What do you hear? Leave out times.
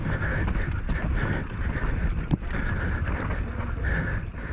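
Mountain bike descending a rough trail at speed: wind buffeting the microphone, a constant pulsing whir, and scattered knocks and rattles as the bike hits bumps.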